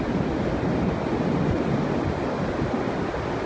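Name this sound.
ocean surf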